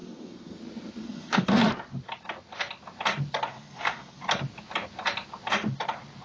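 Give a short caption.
HP Smart Tank 580/5100-series inkjet printer working through its level 3 printhead cleaning cycle.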